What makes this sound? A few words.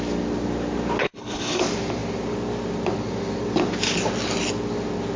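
spoon stirring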